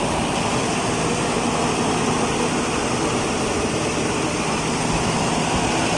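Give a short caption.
1967 Nissan Patrol's 4.0-litre P-series straight-six engine running steadily.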